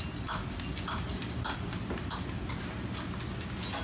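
A kitchen knife cutting vegetables on a plate or cutting board: light, sharp taps at an uneven pace, about two a second.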